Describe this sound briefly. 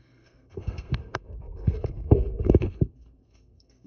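Close-up handling noise around a slow cooker.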